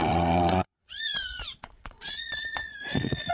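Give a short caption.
A cat meowing: two drawn-out, high-pitched meows.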